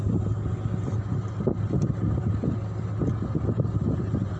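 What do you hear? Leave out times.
Tug boat's diesel engine running steadily with a low drone, with wind buffeting the microphone.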